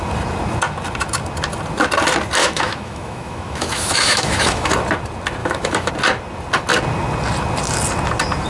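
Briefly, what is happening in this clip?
Scattered clicks, taps and plastic clatter of a lawnmower's plastic engine cover being fitted over its Briggs & Stratton engine and screwed down with a screwdriver.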